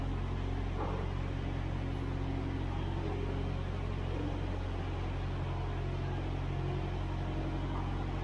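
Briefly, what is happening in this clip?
LogBullet mini forwarder's engine running at a steady speed as the machine drives into a steel shipping container, heard inside the container.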